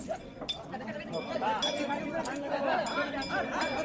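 Overlapping men's voices talking, with repeated short, ringing metallic clinks of heavy iron chains on the elephants' legs.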